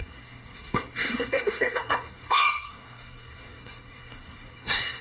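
Small dog giving a string of short, high yips, then one sharp, loud bark about two and a half seconds in, and a brief yelp near the end.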